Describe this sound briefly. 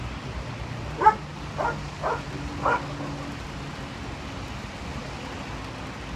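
A dog barking in three bouts.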